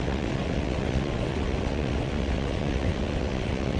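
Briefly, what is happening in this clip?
Steady rush of water pouring through a dam's open spillway gates and churning in the tailwater below.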